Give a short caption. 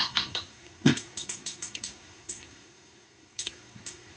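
Clicking at a computer.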